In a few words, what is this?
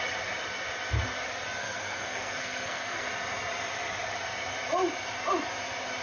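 hairdryer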